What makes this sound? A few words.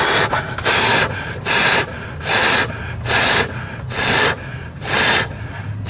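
scraping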